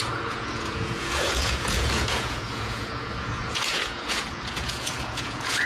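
Masking tape being peeled off the edge of a painted wooden table top: a soft rasp about a second in and a few light clicks and taps.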